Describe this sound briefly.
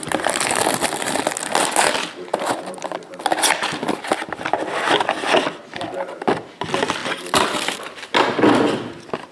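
Plastic shrink-wrap crinkling and tearing as it is peeled off sealed trading-card boxes, in irregular crackly bursts.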